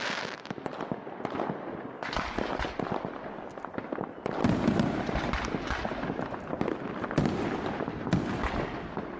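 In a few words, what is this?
fireworks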